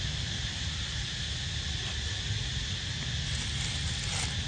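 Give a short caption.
Steady outdoor insect drone over a low background rumble.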